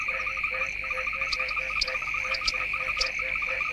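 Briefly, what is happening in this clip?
A night chorus of many frogs calling together: a steady high trill and a lower drone under quick pulsing calls.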